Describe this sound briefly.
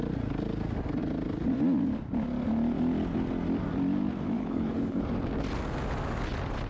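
Suzuki 450 dirt bike's single-cylinder four-stroke engine running while being ridden, its pitch rising and falling as the throttle is opened and eased off.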